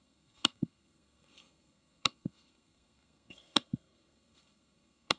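Computer pointer-button clicks: four press-and-release pairs, the two clicks of each pair a fifth of a second apart, coming about every second and a half as list items are selected.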